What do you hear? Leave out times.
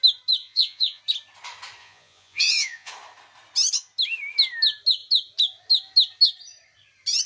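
A caged kinoi songbird singing.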